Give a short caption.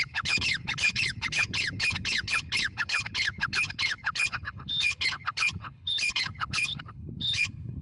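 Grey francolin calling.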